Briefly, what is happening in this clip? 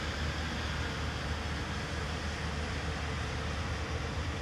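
Steady road traffic noise from a wet city street below, a continuous hiss of tyres and engines with a low rumble under it.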